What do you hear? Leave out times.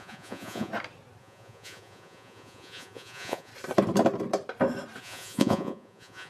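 Raw potatoes being peeled with a metal swivel peeler and cut into chunks with a kitchen knife on a wooden cutting board.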